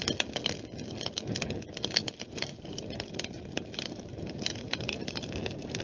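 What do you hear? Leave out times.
Fire crackling: dense, irregular pops and snaps over a steady noisy hiss.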